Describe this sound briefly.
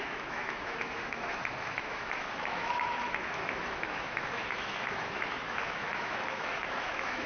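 Audience applause in a concert hall.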